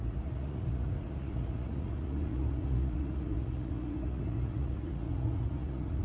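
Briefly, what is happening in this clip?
Cabin noise inside a Boeing 747-400 taxiing, with its GE CF6 engines at taxi power: a steady low rumble and hum.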